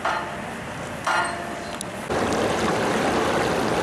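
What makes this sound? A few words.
water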